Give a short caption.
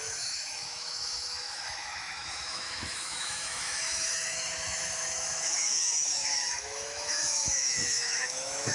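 Electric angle grinder with a sanding disc running steadily as it sands a red cedar carving, with a constant high hiss. A singing voice with a wavering pitch sounds over it.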